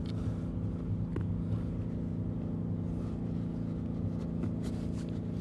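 A steady low machine hum runs throughout, with a single sharp click about a second in.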